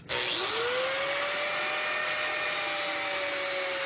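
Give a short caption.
Corded angle grinder grinding into the steel door hinge of a Jeep Cherokee. A few metal clinks come first.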